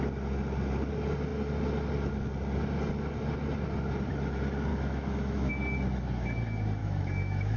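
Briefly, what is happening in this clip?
Takeuchi TL140 tracked skid steer's Isuzu four-cylinder diesel running steadily as the machine drives and works its bucket.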